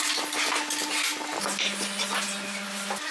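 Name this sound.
wood, table saw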